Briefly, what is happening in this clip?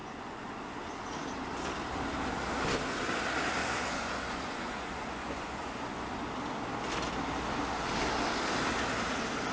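Street traffic: vehicles passing.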